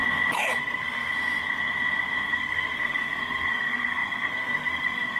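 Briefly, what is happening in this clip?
A steady high-pitched whine holding one pitch.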